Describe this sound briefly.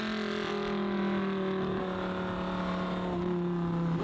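Sports car engines revving hard again and again.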